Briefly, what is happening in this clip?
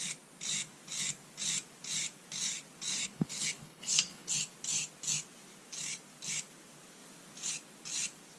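Hand rubbing a steel part of an old spring balance with an abrasive.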